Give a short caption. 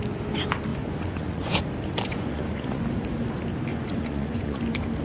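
Cats chewing wet cat food from a plastic tub: scattered quick, sharp clicks and smacks over a steady background hum.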